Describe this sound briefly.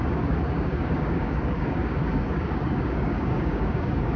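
Steady roar of a jet airliner cabin in cruise: engine and airflow noise with a low hum beneath.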